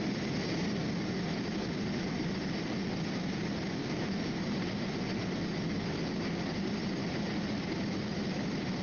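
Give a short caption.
In-flight cabin noise of a Boeing 787-8 heard beside the wing, from its Rolls-Royce Trent 1000 engines and the airflow over the fuselage. It is a steady low noise with a fainter even hiss above it, unchanging in level.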